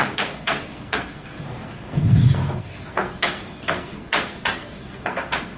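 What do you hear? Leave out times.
Chalk tapping and scratching on a chalkboard as code is written out.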